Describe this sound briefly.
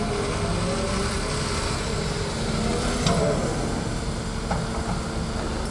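Long-reach demolition excavator's diesel engine and hydraulics running steadily, with intermittent crunches and knocks as its crusher jaws break concrete wall and sheet metal.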